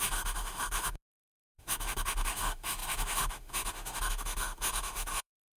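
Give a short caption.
Scratchy, crackling kitchen noise in two short clips, each cut off abruptly into silence.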